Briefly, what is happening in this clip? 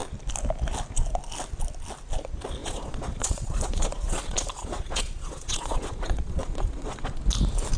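Close-miked bites into a crusty, crumb-topped bread bun and steady chewing, with many small crunches from the crust.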